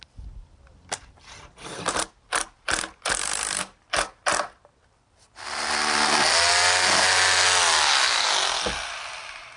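Power drill fastening a pressure-treated wood sill to a concrete foundation with masonry screws. First comes a series of short bursts, then one steady run of about four seconds whose pitch falls as the motor takes the load.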